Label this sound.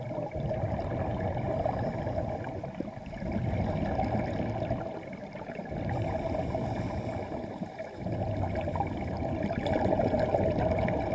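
air bubbles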